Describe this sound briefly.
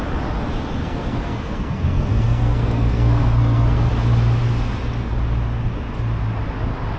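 City street traffic: cars and other vehicles passing on the road alongside, with wind rumbling on the microphone.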